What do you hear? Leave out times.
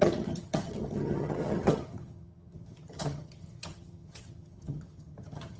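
Cardboard printer box being opened: a craft scalpel slits the packing tape and the flaps are pulled and handled, giving scattered knocks, clicks and cardboard rustles.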